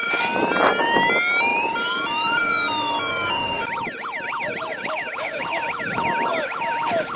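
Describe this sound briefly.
Sirens sounding over one another.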